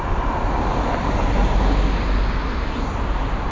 yokohama, harbour park, traffic sign
Traffic on the street in the evening.
The bird like sound of two traffic signs followed by a warning sign. Unfortunately a windy day.
international city scapes - topographic field recordings and social ambiences